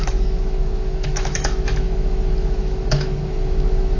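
Scattered keystrokes on a computer keyboard: a tap near the start, a quick run of several about a second in, and one more near the end, over a faint steady hum.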